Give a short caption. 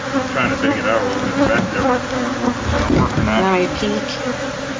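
Dense swarm of Africanized honey bees buzzing steadily around an opened wild colony. Irregular knocks and scrapes from honeycomb being cut and handled into a plastic bin sound over the buzz.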